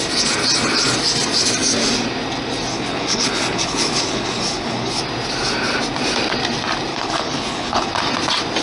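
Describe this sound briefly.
Fingers rubbing and handling a polymer clay sculpture, a faint scratchy rustle as pigment powder is worked onto the clay.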